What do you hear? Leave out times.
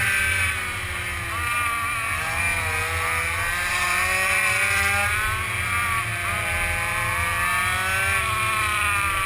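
Racing quad's engine heard onboard, running hard around a track, its note climbing and falling again and again as the throttle is worked through the corners.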